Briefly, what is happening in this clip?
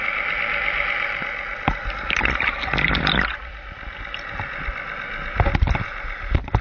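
Water sloshing and gurgling around an action camera dipped in the sea, with irregular bumps and knocks.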